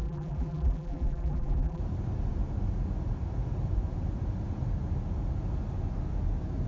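Steady low road and tyre rumble heard inside the cabin of a Tesla Model S 85D cruising at 60 mph.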